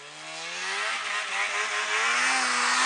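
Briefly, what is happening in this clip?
Polaris XC600 snowmobile's two-stroke twin engine revving up and down as the sled rides through powder snow.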